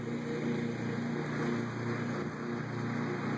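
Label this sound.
lawn mower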